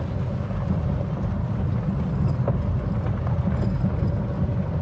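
A vehicle driving along, heard from on board: a steady low rumble with a faint steady whine above it and a few small clicks and rattles.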